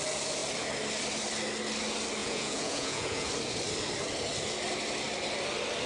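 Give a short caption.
Self-service car-wash pressure wand spraying foam onto a car's body and windscreen.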